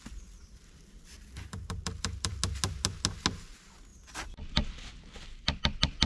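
Small hammer striking as a plastic sheet is fixed to a tree trunk. A quick run of about a dozen light taps comes first, then a single blow, then another run of about six taps near the end.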